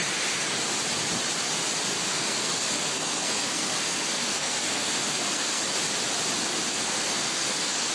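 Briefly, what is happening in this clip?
Torrential hurricane rain and wind making a steady, dense hiss.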